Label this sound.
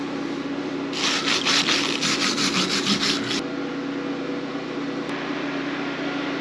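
welder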